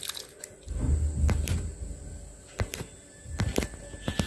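Thick curd being added to a steel mixer-grinder jar: soft squishing and handling noise, with several sharp clinks against the jar, the loudest cluster near the end.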